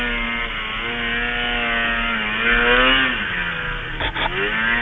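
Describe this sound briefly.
Ski-Doo snowmobile engine running under way, its revs rising and falling with the throttle.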